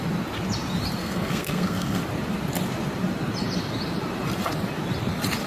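Forest ambience: steady background noise with two brief high bird chirps, about a second in and about four seconds in, and a few scattered sharp clicks.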